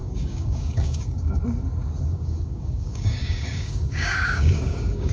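Car in motion heard from inside the cabin: a steady low road and engine rumble, with a brief softer hiss about three to four seconds in.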